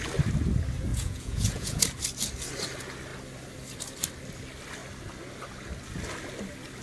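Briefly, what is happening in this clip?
Large kitchen knife cutting and scraping through an animal carcass on a wooden plank.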